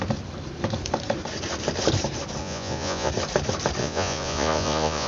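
A hard object rubbed back and forth over a plastic sheet on a wet photocopy laid on a copper PCB board: continuous scratchy rubbing with many small irregular clicks. This is the burnishing step that presses the photocopy's toner onto the copper.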